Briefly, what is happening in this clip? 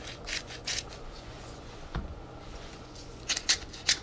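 Hand pepper grinder twisted over a pot, a quick run of dry grinding clicks in two spells, with a pause and a single knock in between.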